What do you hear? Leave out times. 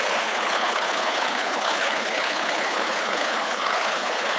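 A pack of dirt-track racing karts with single-cylinder four-stroke clone engines running hard at speed, their engines blending into one steady, unbroken sound.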